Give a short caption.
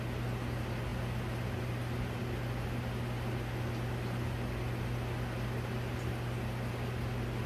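Steady low mains hum from reef aquarium pumps, under an even hiss of circulating water.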